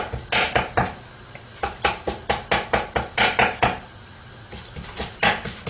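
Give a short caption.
A fork pricking a sheet of puff pastry, its tines tapping the dish underneath.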